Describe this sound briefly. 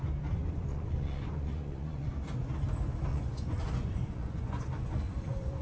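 Engine and road noise of a Mercedes-Benz intercity bus under way, heard from inside the driver's cab: a steady low rumble with scattered light clicks and rattles.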